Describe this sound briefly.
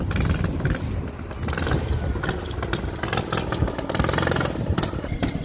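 A gas mini bike's small engine running and being throttled as it rides along the street.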